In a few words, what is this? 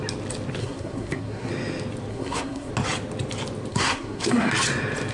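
fork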